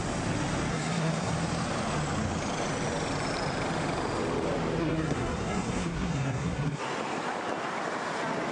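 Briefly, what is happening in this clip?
Roadside highway traffic: vehicles running past with a steady low engine hum and tyre noise, mixed with people's voices.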